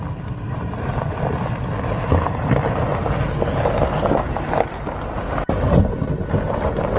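Toyota Sequoia V8 4WD driving slowly past on a loose rocky trail, its tyres crunching over gravel and stones. The sound grows louder as it comes closer, with a few sharp clicks and knocks of stones under the tyres around the middle.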